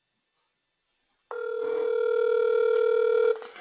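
Telephone ringback tone on an outgoing call: one steady two-second ring starts about one and a half seconds in and then cuts off, the line still ringing at the other end before the call is answered.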